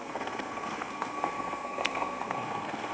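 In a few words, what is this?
air blower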